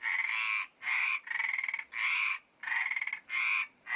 VGR; Frosch im Wassergraben - Gomera; VGR; Feld
Froschkonzert im Wassergraben